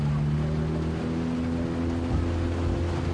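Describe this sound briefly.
Outboard motor of an aluminium coaching launch running under way, its pitch stepping up and down a few times as the throttle changes, over wind and water noise.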